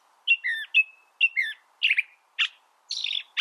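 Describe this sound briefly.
California thrasher singing.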